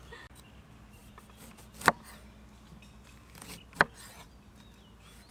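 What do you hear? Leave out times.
Kitchen knife cutting limes in half on a wooden chopping board.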